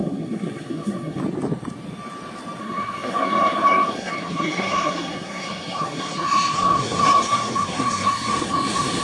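Jet engines of an Airbus A320-family airliner climbing out after takeoff: a loud rumble with a steady high fan whine that slowly drops in pitch as the jet passes overhead.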